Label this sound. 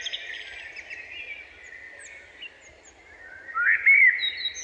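songbird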